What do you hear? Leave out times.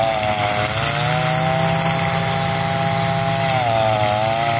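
Shindaiwa 2620 two-stroke string trimmer running at high revs as it cuts through tall grass.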